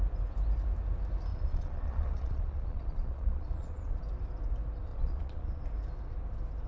all the mornings of the ... - jan 31 2013 thu
Maribor, Slovenia